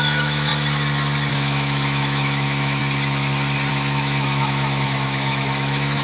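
Motorcycle engine held at steady revs while the rear wheel spins in place on wet grass and mud: a stationary burnout that heats the tyre. The engine note stays level throughout, over a rushing hiss from the spinning tyre.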